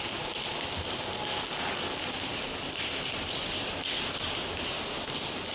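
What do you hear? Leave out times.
Steady rain pattering and dripping, a dense hiss with many small crackling drops, heard inside a large empty hall.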